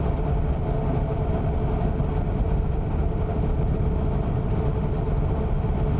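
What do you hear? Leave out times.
Yamaha XSR900's inline-three engine running while riding at a steady pace, under continuous wind and road noise.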